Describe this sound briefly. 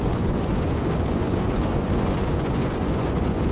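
Hero XPulse 200 motorcycle running steadily at cruising speed, mostly buried under a loud, unbroken rush of riding wind on the microphone.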